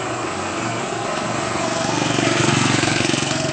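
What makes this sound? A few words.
vehicle engine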